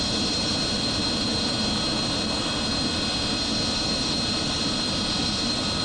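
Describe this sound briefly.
Jet engines running steadily: an even rush of noise with a constant high whine.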